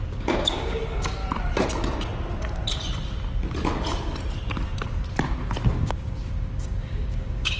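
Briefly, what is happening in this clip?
Tennis balls struck by racquets and bouncing on an indoor hard court, as sharp irregular pops with gaps between points, echoing in the hall. A steady low hum runs beneath.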